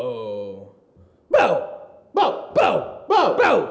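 A man's voice: a drawn-out vocal sound, then after a short pause five short, loud anguished cries, each falling in pitch.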